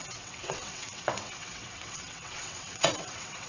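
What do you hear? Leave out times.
Gnocchi in tomato sauce sizzling in a frying pan as a wooden spoon stirs them, with a few sharp knocks of the spoon against the pan.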